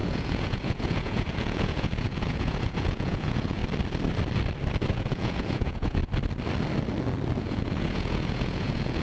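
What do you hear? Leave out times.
Wind rushing over the microphone of a moving motorcycle, with the Kawasaki Z900's inline-four engine running steadily underneath.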